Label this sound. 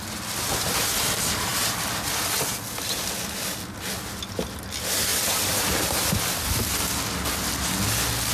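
plastic bags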